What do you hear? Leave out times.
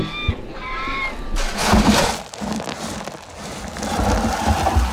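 A scoop digging into grain feed at the bottom of a plastic barrel.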